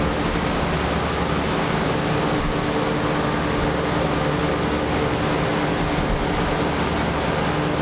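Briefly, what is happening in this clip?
Steady hum of a running machine: a constant low drone under an even hiss, unchanging throughout.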